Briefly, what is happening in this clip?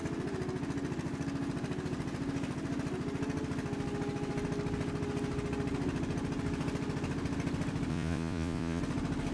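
Small boat engine running steadily with a rapid, even chugging.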